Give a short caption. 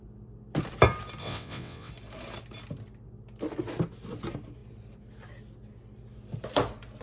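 Unboxing an enamelled cast-iron Le Creuset pot: cardboard packaging rustling and scraping, with sharp knocks as the heavy lid and pot are handled.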